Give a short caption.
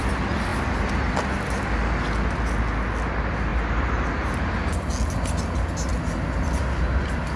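Steady outdoor background noise with a low, wavering rumble and a few faint clicks.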